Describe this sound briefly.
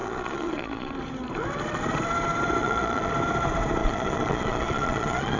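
Electric drivetrain of a Traxxas TRX4 Sport RC crawler, a 550-size 21-turn brushed motor and gearbox, whining as it climbs a steep dirt slope. The pitch wavers low with the throttle.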